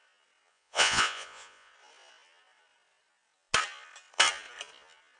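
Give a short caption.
Three shotgun shots.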